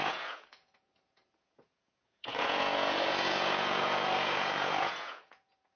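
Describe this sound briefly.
Flex cordless reciprocating saw cutting through a wooden 1x6 board with the orbital action off, in three bursts.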